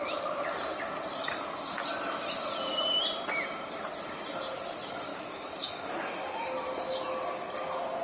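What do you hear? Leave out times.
Outdoor ambience full of small birds chirping constantly in the trees, over a faint steady background murmur.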